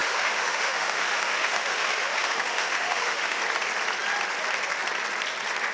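Large audience applauding, the clapping slowly dying away near the end.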